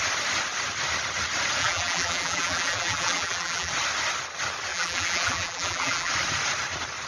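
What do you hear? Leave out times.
Steady rushing of a glacial meltwater waterfall cascading down rock ledges.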